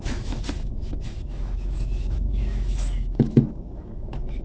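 Plastic knife scraping and clicking as it cuts through crumbly egg halwa against the bottom of a plastic container, with two dull knocks about three seconds in.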